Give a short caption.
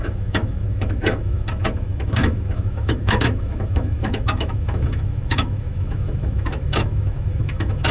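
Metal wrenches working bolts on a steel rack mount: many sharp, irregular clicks and taps of metal on metal, over a steady low hum.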